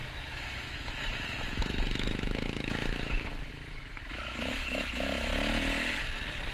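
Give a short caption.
Yamaha dirt bike engine revving up and dropping back again and again as it is ridden along a rough trail, with a steady low rumble underneath.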